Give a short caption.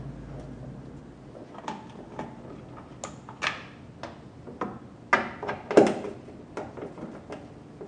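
Hand ratchet with a 10 mm socket and extension clicking in short, irregular runs, with light metal clinks, as the bolts holding a radiator overflow bottle are turned out.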